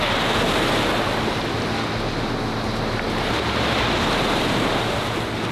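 Sea surf washing onto a sandy beach in a steady rush that swells slightly twice, with wind buffeting the microphone.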